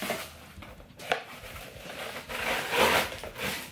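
Cardboard box handled and a headset stand in a plastic bag pulled out of it: rustling and scraping, with a sharp knock about a second in and the loudest rustle near the three-second mark.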